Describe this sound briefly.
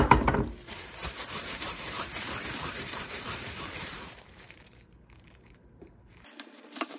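Wooden chopsticks mixing rice with crumbled roasted seaweed in a glass bowl: crinkling, with sharp clicks of the chopsticks against the glass. In the later part, a pan of instant noodles bubbles in spicy sauce.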